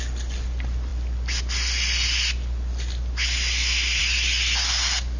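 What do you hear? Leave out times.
Aerosol can spraying in two bursts.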